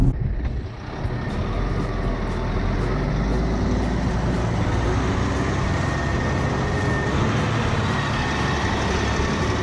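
Diesel engine of a parked semi tanker truck running steadily.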